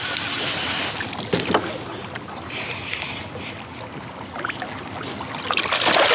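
Water splashing as a hooked smallmouth bass thrashes at the surface beside a kayak during the fight. Soft water noise and small knocks at first, then the splashing turns loud about five and a half seconds in.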